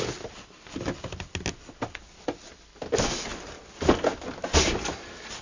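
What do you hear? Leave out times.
A large, heavy cardboard box being heaved onto a wooden desk and shoved into place: a string of irregular thumps with cardboard scraping and rustling between them.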